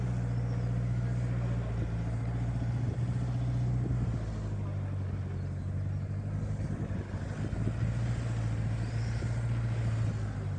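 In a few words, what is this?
wind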